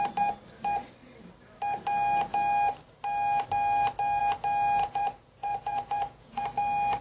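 Morse code (CW) tone, a single steady beep keyed on and off in short dits and longer dahs at a slow speed of about 11 words per minute. It is an amateur radio test call, 'CQ CQ DE W9SPY TEST', sent on the 40 metre band.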